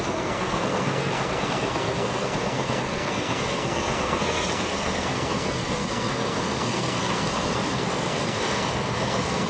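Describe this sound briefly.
Bell 205 helicopter with its single turboshaft engine running on the ground and the main rotor turning: a loud, steady turbine whine over the rotor's noise.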